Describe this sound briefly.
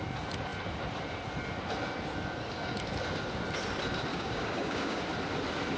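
Kintetsu 50000 series 'Shimakaze' limited express running through a station without stopping. Its rumble grows steadily as it approaches.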